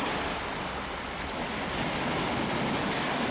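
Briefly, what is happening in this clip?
Ocean surf.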